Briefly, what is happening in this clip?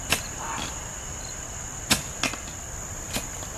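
Steel shovel blade driven into rocky red clay soil, giving about five sharp clinks and scrapes as it strikes stones.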